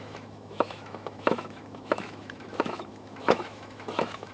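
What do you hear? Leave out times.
Kitchen knife chopping on a cutting board.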